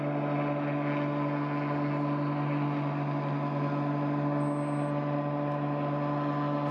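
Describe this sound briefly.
Cessna floatplane's propeller engine held at full takeoff power, a steady drone, as the overloaded plane runs on its floats along the water without lifting off.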